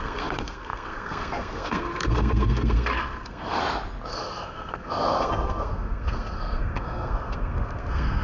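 Suzuki DR-Z400SM being push-started. After a couple of sharp clicks, there is a short, loud, low chugging burst near two and a half seconds in as the rolling bike turns the single-cylinder engine over without it catching. After that there is only rolling and wind noise. The engine is hard-starting after sitting unridden.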